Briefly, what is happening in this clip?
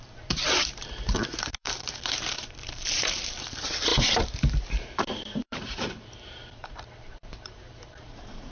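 Plastic wrap being torn and crinkled off a sealed trading-card box, with several sharp knocks as the box and its inner case are handled and the case lid is opened.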